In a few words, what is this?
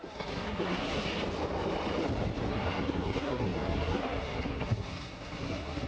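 train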